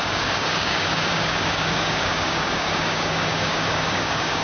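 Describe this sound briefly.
Steady low mechanical hum over an even hiss.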